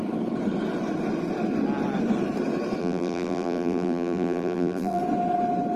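Narrow-gauge Kalka–Shimla toy train running, heard from a carriage window as a steady rumble. About five seconds in, the locomotive's horn sounds one long, steady note.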